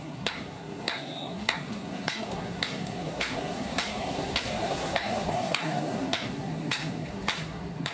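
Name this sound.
hammer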